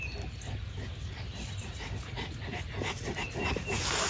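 A Cane Corso panting, faint and steady, with a louder breathy hiss about four seconds in.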